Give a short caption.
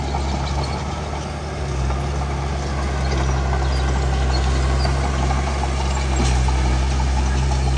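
Diesel engine of heavy earthmoving machinery running steadily under load, its low drone easing and swelling a little at times.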